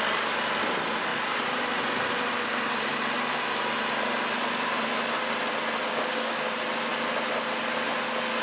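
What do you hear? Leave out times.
Cummins L10 diesel engine of a 1990 Champion 740A motor grader idling steadily.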